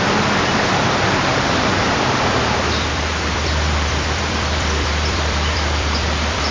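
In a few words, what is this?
river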